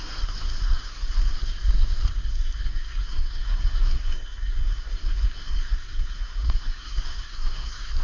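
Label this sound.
skis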